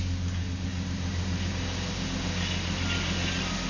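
A steady low hum, even in level, with no clear events in it.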